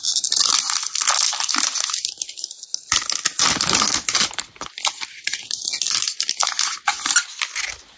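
A plastic trading-card pack wrapper being torn open and crinkled in the hands, in irregular crackling rustles for about eight seconds. The pack did not tear cleanly.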